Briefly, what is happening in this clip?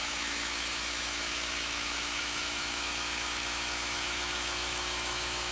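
Hilti 12V brushless cordless impact driver hammering continuously as it drives a long fastener into a wooden stump under heavy load.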